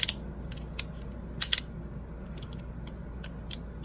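Double-sided magnetic fidget slider snapping between its magnetic stops: sharp clicks in irregular clusters, the loudest about a quarter second in, around one and a half seconds in, and a quick pair near the end.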